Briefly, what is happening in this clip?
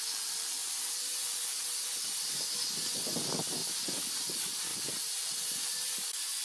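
A few strokes of a hand saw cutting a pine board.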